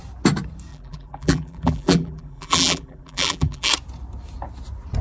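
A run of sharp metallic clicks and knocks at irregular spacing, the loudest about two and a half seconds in, as a 13 mm socket on a cordless AEG drill is fitted onto the battery tray's bolts. A low rumble starts near the end.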